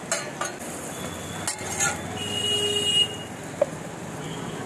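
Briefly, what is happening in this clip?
Steel spatula scraping and knocking on a flat iron tawa as a bread omelette is flipped and pressed down, with several sharp clicks over the sizzling of the egg.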